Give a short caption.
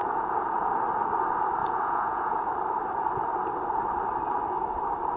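Steady, muffled underwater noise picked up by a camera in a waterproof housing in shallow water, with a few soft swells and scattered faint clicks.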